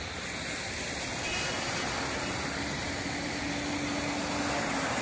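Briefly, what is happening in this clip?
Vehicles driving through a flooded street.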